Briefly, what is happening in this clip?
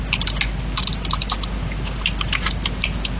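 Typing on a computer keyboard.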